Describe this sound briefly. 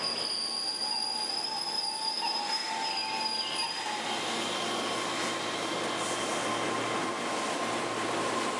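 Keihan 13000-series electric commuter train rolling into a station platform. It runs steadily.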